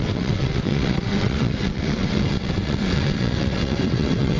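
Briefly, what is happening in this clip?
Sport motorcycle engine under way on a race track, heard from an on-board camera with heavy wind noise on the microphone; the engine note rises and falls gently with the throttle.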